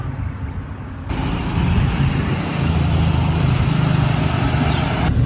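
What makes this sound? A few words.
engine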